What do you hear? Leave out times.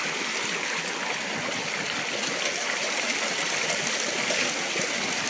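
Shallow stream water flowing steadily through and around a gold sluice set in the current, with a couple of brief knocks.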